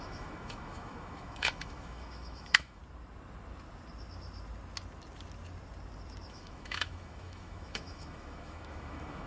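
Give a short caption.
Small twig fire catching in a folding wood-burning stove.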